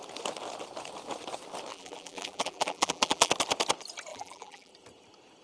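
Water glugging as it is poured, the glugs coming quickly and evenly, about ten a second, loudest from about two and a half to four seconds in, then stopping.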